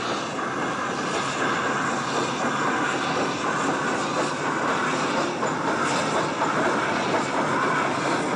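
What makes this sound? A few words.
steam locomotive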